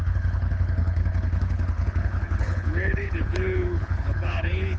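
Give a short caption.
Can-Am Outlander 650 ATV's Rotax 650cc V-twin engine idling steadily.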